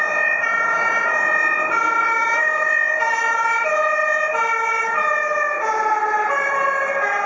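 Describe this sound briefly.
Two-tone sirens on a fire engine and an emergency car responding, several horns alternating between a high and a low pitch and overlapping.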